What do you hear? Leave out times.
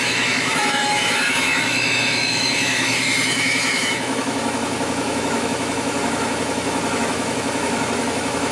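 Electric disc sander running steadily while a steel knife blade is ground against it, throwing sparks.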